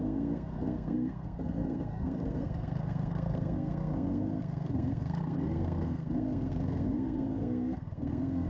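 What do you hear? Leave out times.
A vehicle engine running steadily on the move, its note wavering a little as it is ridden.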